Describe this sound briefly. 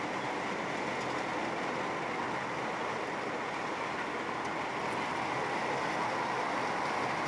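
Ride-on miniature train running along its track, heard from one of its cars: a steady rolling rattle of the wheels on the rails that does not break or change.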